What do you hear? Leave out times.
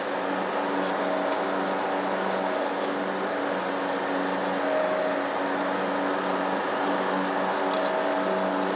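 Lawn mower's small engine running steadily at a constant speed while cutting grass.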